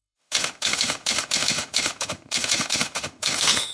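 Typewriter keys clattering in quick runs of strikes, ending in a short bell-like ding near the end.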